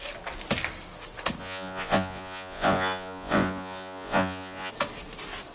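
Wooden pestle pounding peanuts in a tall wooden mortar (pilão), eight strokes at a steady pace of about one every three quarters of a second, each a short knock. The peanuts are being crushed down so that no whole pieces are left.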